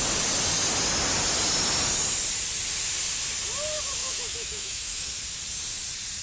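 DB class 23 steam locomotive 23 058 blowing steam from its open cylinder drain cocks as it moves off: a loud hiss that starts suddenly and eases after a couple of seconds.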